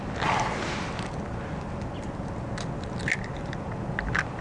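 An eggshell being cracked and pulled apart by hand: a soft rustle in the first second, then faint crackles and a sharp click of shell about three seconds in.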